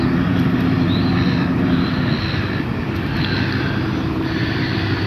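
A steady engine drone, with several short high chirps every second or so over it.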